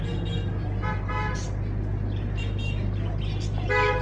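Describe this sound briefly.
Caged finches and budgerigars chirping continuously, with a vehicle horn sounding several times.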